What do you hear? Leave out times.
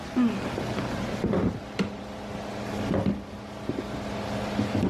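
Clear plastic storage boxes being handled: lids and box walls clicking and knocking several times, over a steady background hiss.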